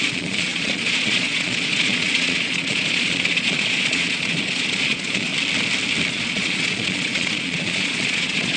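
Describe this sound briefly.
Rain pelting a car's windshield and roof during a thunderstorm, heard from inside the car as a steady, dense hiss.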